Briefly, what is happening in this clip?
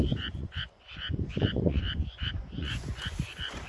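Frogs croaking in a flooded ditch and pond.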